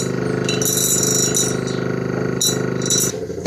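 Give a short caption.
Homemade magnetic stirrer's computer-fan motor running with a steady hum, with a few sharp clinks against the glass jar from the magnet stir bar.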